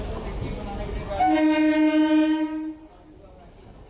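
Passenger train approaching along a station platform: a low rumble, then one steady horn blast about one and a half seconds in, lasting about a second and a half. After the blast the sound drops away.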